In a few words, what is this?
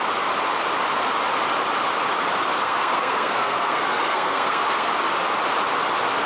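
noise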